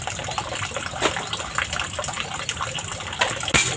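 A single sharp shot from an air rifle firing a 13.43-grain slug, about three and three-quarter seconds in, over faint steady background noise.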